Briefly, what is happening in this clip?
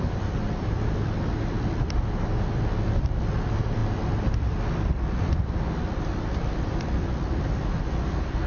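Steady low drone of a car driving along a highway, from engine and tyre noise, with a few faint ticks.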